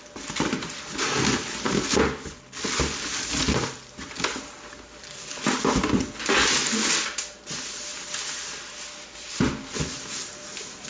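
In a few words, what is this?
packaging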